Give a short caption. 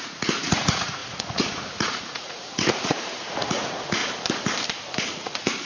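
Fireworks going off overhead: a dense, irregular series of sharp bangs and pops from bursting aerial shells.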